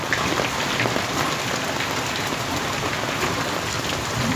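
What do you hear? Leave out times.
Heavy rain pouring onto a concrete rooftop and surrounding trees, a dense, steady hiss of drops.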